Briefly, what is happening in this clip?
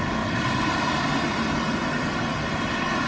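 Diesel engines of Volvo crawler excavators running steadily with a droning hum during demolition work.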